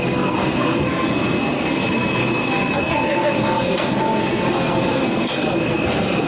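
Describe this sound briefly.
Steady cabin noise inside a parked airliner during boarding: a constant rush of air from the ventilation with a thin, unchanging high whine, under a murmur of passengers' voices.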